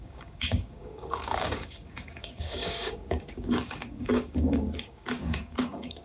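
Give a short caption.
Close-up eating sounds of a crispy fried chicken wing: the breading crunches in short, irregular bites, with wet chewing in between.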